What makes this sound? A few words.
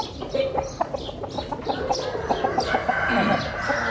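rooster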